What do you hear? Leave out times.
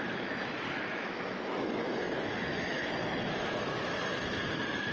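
Airbus A300-600ST Beluga's twin turbofan engines at takeoff power.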